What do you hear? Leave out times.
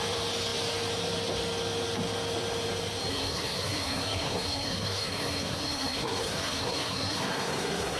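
Numatic Hetty cylinder vacuum cleaner running steadily with a constant motor whine, its floor tool pushed back and forth over carpet, with a few brief clicks.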